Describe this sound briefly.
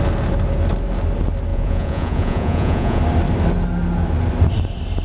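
Ship's engines and propellers running, a steady low rumble under a wash of noise.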